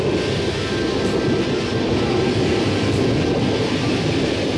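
A loud, steady rumbling noise with no rhythm and no clear pitch.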